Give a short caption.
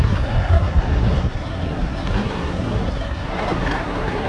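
Wind rumbling on the microphone of a camera carried by a skier descending, over the steady hiss of skis sliding on snow.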